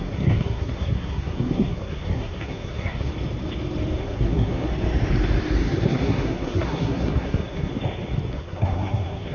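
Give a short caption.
Thunder rumbling over steady rain.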